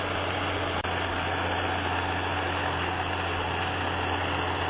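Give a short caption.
John Deere tractor's diesel engine running steadily under load while pulling a disc harrow through dry soil, a constant low drone.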